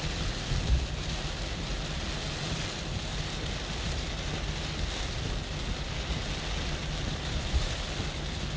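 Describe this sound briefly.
Heavy rain falling on a moving car, heard from inside the cabin as a steady hiss over the low rumble of the tyres and engine on the road.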